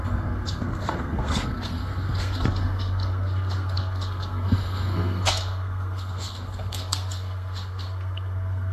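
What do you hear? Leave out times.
Dogs' claws clicking and tapping faintly on a wooden floor, scattered irregular clicks over a steady low hum.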